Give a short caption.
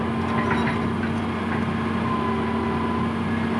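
Tracked excavator's diesel engine running steadily close by.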